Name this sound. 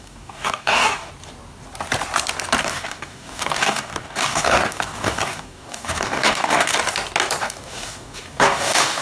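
plastic bag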